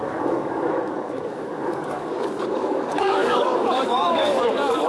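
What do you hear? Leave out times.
Voices of several people talking and calling out over one another, indistinct.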